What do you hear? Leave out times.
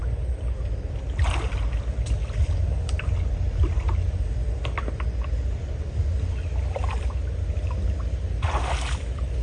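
Water splashing and sloshing as a person wades through a shallow pond and dips a plastic bucket to fill it.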